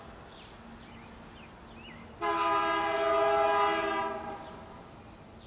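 Diesel locomotive air horn on an approaching BNSF freight train, sounding a chord of several notes: the tail of one blast just as it starts, then a single long blast of about two seconds from about two seconds in, fading away at its end.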